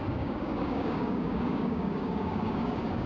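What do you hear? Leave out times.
Boeing 787-9's Rolls-Royce Trent 1000 turbofans on final approach, passing low overhead.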